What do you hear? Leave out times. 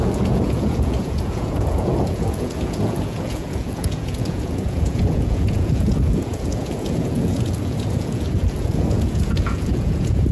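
Rain falling steadily with drops ticking on surfaces, under rolling thunder from a nearby lightning strike.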